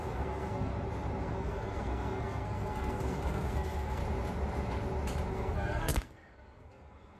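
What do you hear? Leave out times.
Steady low drone of a ship's interior below decks while the vessel rolls in a gale.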